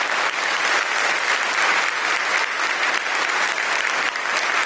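Audience applauding: a dense, steady clapping of many hands.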